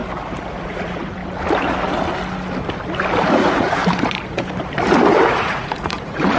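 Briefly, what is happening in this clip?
Riverbank ambience.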